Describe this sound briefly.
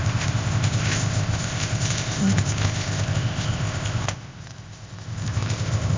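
Clear plastic shrink wrap on a DVD case crackling and crinkling under fingers, over a steady low hum.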